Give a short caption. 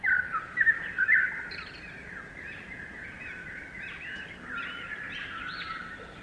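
Birds singing.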